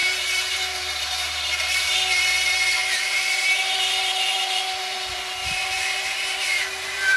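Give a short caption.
Handheld rotary cut-out tool (spiral saw) running at full speed, its bit routing through ceiling drywall as it is guided around an edge.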